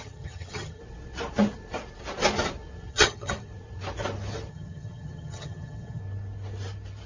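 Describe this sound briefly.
Flat metal bar being set and clamped in the vise of a small horizontal metal-cutting bandsaw: scattered metal clicks and knocks as the bar is positioned and the vise jaw shifted.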